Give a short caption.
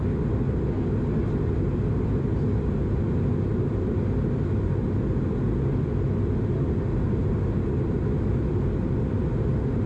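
Steady cabin roar of an Airbus A220 in flight, heard inside the cabin over the wing: airflow and its Pratt & Whitney PW1500G geared turbofan engines.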